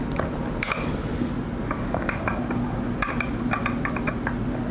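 Light metallic clicks and taps of a small screwdriver working the set screws on a variac knob, then the screwdriver being laid down on the table, over a faint steady hum.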